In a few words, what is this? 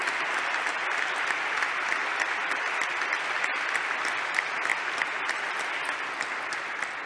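applause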